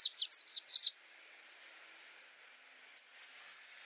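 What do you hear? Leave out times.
Small birds chirping in rapid bursts of high, twittering notes, phrase after phrase with short pauses between and a few scattered single chirps.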